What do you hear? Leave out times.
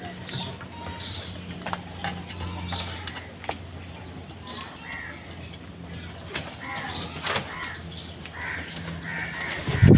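House crows jostling over food in a plastic bowl: wings flapping, beaks and feet tapping in many short clicks, with a few soft calls.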